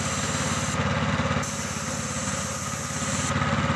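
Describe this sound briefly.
Small petrol-engine air compressor running steadily, under the hiss of a paint spray gun that stops and starts as the trigger is released and pulled again, with several short breaks and one longer one.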